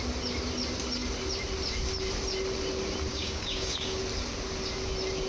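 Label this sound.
chirping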